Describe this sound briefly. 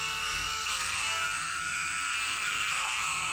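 Small cordless pet grooming trimmer buzzing steadily while it trims the fur on a dog's paw pads, its pitch dipping briefly several times.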